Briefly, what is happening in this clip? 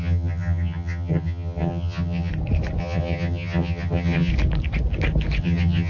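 Cat chewing a whole raw chick, with a dense run of small wet bites and crunches over a steady low hum.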